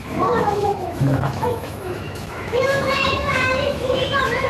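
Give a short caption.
Children's voices in the background.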